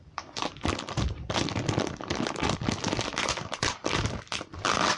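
Plastic packaging around a graphic novel being crinkled and pulled open by hand: a dense run of crackles, with a louder burst near the end.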